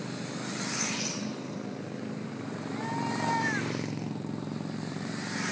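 Motorcycles and a trike riding past one after another at road speed, engines running, with a rush of sound as one passes about half a second in and another near the end. A short horn sounds for under a second about two and a half seconds in, its pitch dropping as it stops.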